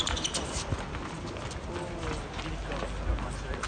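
A single sharp tennis-ball impact right at the start, the end of a rally on a hard court, followed by scattered footsteps on the court surface and faint distant voices.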